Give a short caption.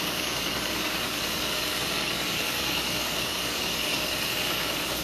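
Small belt grinder running with a steady motor hum while a 1084 carbon steel knife blade is ground against the belt to put in the bevel.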